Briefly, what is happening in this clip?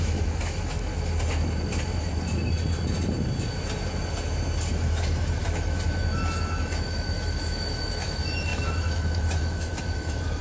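Freight train of steel hopper cars and boxcars rolling past, wheels clicking and clanking over the track over a steady low rumble. A thin, steady high-pitched wheel squeal runs throughout, with short squeaks here and there.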